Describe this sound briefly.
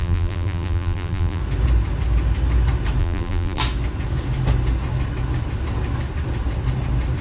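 Diesel engine of a Y1 railcar running steadily, heard from inside the driver's cab as the railcar rolls along the track. A few sharp clicks stand out.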